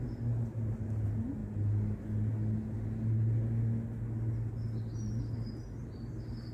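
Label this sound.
engine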